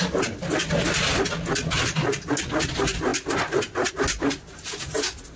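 Rapid, irregular clicks and light knocks over a low steady hum, thinning out near the end.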